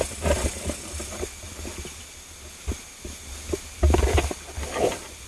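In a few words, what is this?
water sloshing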